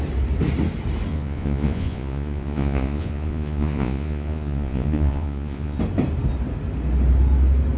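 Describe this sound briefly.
Diesel railcar on the Tadami Line running, heard from inside the carriage: a steady low engine drone with the rattle and clicks of wheels over the rails.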